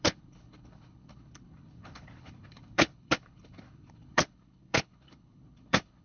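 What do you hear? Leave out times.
Pneumatic stapler firing into a wooden frame to fasten chicken wire: about thirty sharp single shots, some in quick pairs, spaced irregularly.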